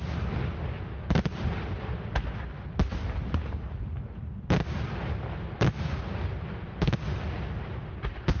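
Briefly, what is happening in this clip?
Daytime aerial fireworks shells bursting in quick succession.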